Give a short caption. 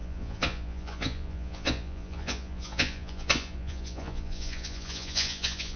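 Foil trading-card pack wrappers being torn open and crinkled in three longer bouts, with short clicks and flicks from cards being handled between them.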